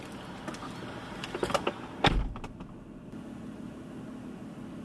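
A car door being handled and shut: a few light clicks, then one loud thud about two seconds in, followed by a faint steady hum.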